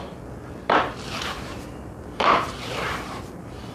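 Plastering trowel scraping over a freshly laid skim coat of multi-finish plaster during the first trowel-over: two strokes about a second and a half apart, each starting sharply and trailing off into a softer scrape.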